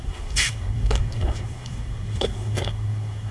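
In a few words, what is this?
kitten rustling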